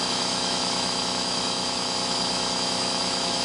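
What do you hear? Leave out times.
Husky 33-gallon air compressor running steadily as it fills its tank from empty toward 50 PSI: an even mechanical drone with a thin high whine above it.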